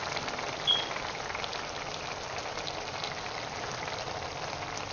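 Thick beef bolognese sauce simmering in a pan, reduced and done: a steady sizzling crackle with small pops. There is a brief high ping about half a second in, and the sound cuts off suddenly near the end.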